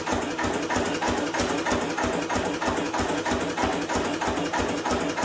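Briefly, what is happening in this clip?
1953 Lister CS 3.5 HP single-cylinder diesel stationary engine running steadily, its even, rapid mechanical clatter unchanging throughout.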